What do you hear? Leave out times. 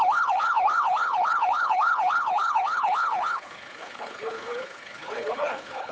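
Ambulance siren in a fast yelp.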